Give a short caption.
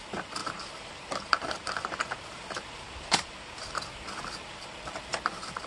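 Small wooden jigsaw pieces clicking and clattering as hands pick them up, drop them and slide them across a cork board. The sharp taps come in quick irregular clusters, with short stretches of sliding rustle between them.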